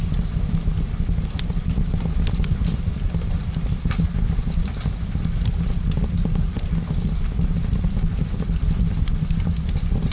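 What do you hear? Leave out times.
Wood fire burning in a fireplace: irregular sharp crackles and pops over a steady low rumble.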